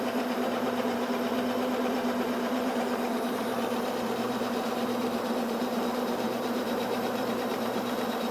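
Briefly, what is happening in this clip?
18-inch Monarch lathe running under power, a steady machine hum with a held pitched tone, while the tool takes a skim cut along the outside diameter of the workpiece in the three-jaw chuck.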